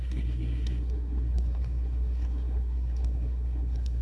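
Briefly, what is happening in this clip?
Steady low electrical hum from the recording setup, with a few faint scattered clicks, most likely from the mouse.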